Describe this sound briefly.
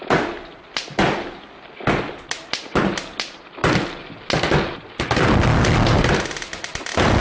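Gunfire.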